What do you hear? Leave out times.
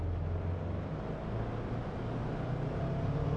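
Side-by-side UTV engine pulling under load through mud and up a slick hill.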